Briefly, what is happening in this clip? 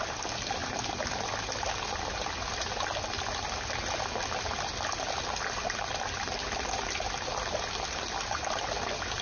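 A steady hissing, trickling noise like flowing water, with an occasional faint click.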